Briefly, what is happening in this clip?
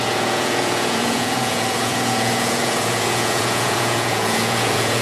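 Csepel D566 6x6 army truck's diesel engine running at steady low revs while the truck crawls off-road through sand and mud.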